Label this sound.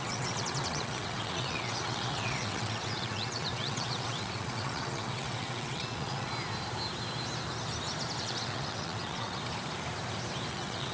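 songbird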